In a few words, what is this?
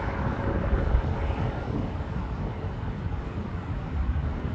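jet engine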